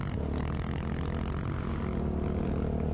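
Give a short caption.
Yamaha Raptor 660 ATV's single-cylinder four-stroke engine running while being ridden, its pitch rising and falling with the throttle.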